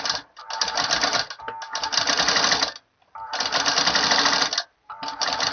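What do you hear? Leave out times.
Black domestic sewing machine stitching a seam.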